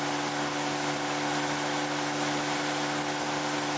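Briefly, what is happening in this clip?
Motorboat engine running at a steady towing speed, a constant drone, over the hiss of wake and wind.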